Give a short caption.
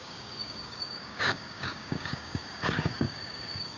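Electric motors of an RC model excavator whining steadily and high as the boom and arm move.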